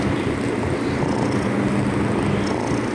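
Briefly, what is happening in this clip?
Ginger kitten purring loudly and steadily while being stroked on the head.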